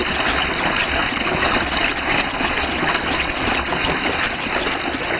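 Water running steadily through a tabletop dam model, pouring through its V-notch weir and splashing into the basin below: a loud, even rush.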